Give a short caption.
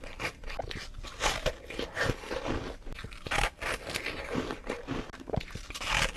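Bites into and chews a yellow ring of frozen foam ice: dense, crisp crunching and crackling.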